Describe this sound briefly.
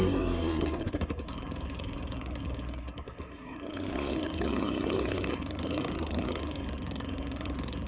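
Prototype Sundown LCS 10-inch subwoofer (poly cone, rubber surround, double-stacked motor) playing low bass tones at large cone excursion.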